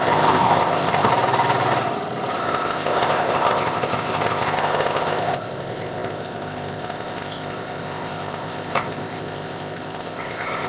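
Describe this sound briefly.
Scroll saw running steadily as a piece of wood is fed into the blade, its loudness rising and falling with the cut.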